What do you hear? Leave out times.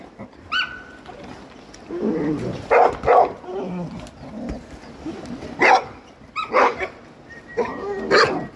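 Dog barking repeatedly: short, sharp barks in runs of two to four, with pauses between the runs.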